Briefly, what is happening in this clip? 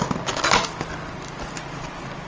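Cardboard packaging box being handled and opened by hand: scattered scrapes, taps and crinkling rustles of cardboard and plastic wrap.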